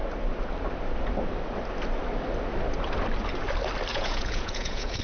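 Water splashing and churning as a hooked spotted bass thrashes near the surface while it is reeled to the boat, growing brighter and louder in the second half.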